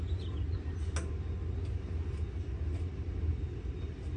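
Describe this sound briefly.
A steady low rumble of background noise.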